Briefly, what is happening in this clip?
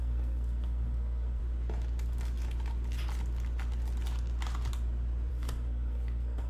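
Crinkling and light clicking from cellophane-wrapped trading-card boxes and foil card packs being handled and pulled out, over a steady low hum.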